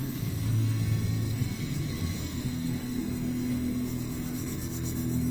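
A steady low hum with an even hiss over it.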